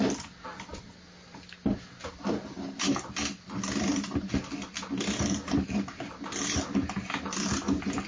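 Ratchet wrench clicking through repeated back-and-forth strokes as a fastener on a chainsaw's crankcase is turned, with a sharper knock about one and a half seconds in and steadier clicking through the second half.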